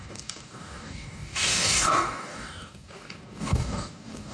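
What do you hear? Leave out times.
A 14-inch steel trowel dragged across a wall through wet joint compound while skim-coating over texture: about six separate scraping strokes.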